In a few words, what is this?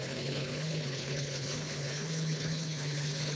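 tractor engine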